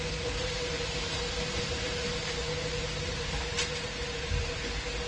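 Trains passing on elevated railway tracks, a steady muffled rumble heard through window glass, with a constant hum underneath. A single sharp click just before three and a half seconds in.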